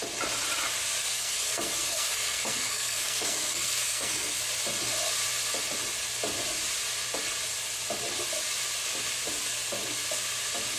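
Shrimp frying and sizzling in a pan while a utensil stirs it, knocking and scraping against the pan about once a second.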